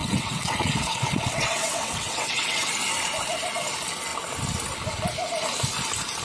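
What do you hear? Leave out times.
Water poured from a plastic bucket into a funnel made from a cut plastic bottle on a plastic barrel: a steady gushing stream running into the funnel.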